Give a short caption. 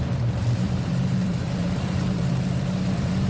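Supercharged engine of a two-wheel-drive pulling truck idling steadily, a loud low rumble.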